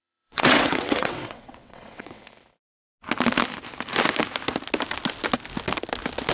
Foley Natural Ice Breaking Sequence Stereo
Sequence, Ice Breaking in Iceland.
Gear : Tascam DR-05
break, breaking, crack, cracking, crunch, crush, foley, ice, ice-crack, iceland, natural, scratch, smash, tascam, winter